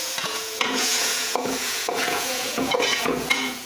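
Metal ladle stirring and scraping fried onions and spices around a steel pot, with repeated ringing clinks of ladle on pot over a steady sizzle as a wet red purée goes into the hot oil.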